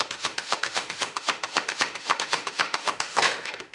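A tarot deck shuffled by hand, the cards slipping from one hand into the other in a rapid run of crisp clicks, with a longer swish of cards near the end.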